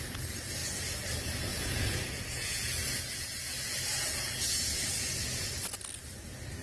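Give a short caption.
Freight train rolling past on the track.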